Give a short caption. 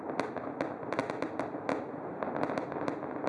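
Fireworks display: a continuous barrage of bangs and crackling from many shells bursting.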